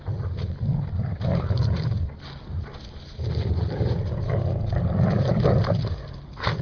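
Labradors play-growling while tugging on a fleece tug toy, low growls in long stretches. A sharp knock about three-quarters of the way through is the loudest moment.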